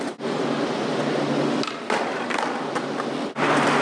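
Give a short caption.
Skateboard wheels rolling on concrete, a steady rumble broken by about a dozen sharp clacks as the tail pops and the board lands. The rolling sound cuts off and restarts abruptly a few times.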